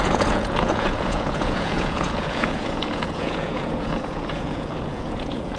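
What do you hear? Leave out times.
Bicycle rolling along a dirt trail: steady tyre and riding noise with scattered sharp clicks and rattles from the bike.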